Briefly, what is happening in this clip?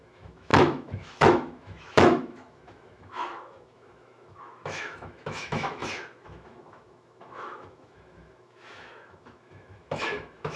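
Kicks and punches thudding on a hanging Everlast heavy bag, single strikes and quick flurries at irregular intervals.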